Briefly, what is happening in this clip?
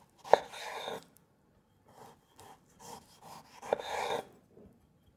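Kitchen knife sawing through a slab of guanciale (cured pork jowl) on a wooden cutting board. Short back-and-forth strokes.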